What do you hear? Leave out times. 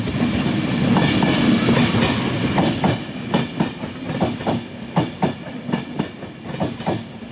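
Enterprise passenger train rolling through at speed over jointed track: its wheels clack in a rapid, steady rhythm as each bogie crosses the rail joints, over a low rumble that is loudest as the front of the train passes.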